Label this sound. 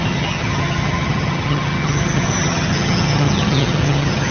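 bird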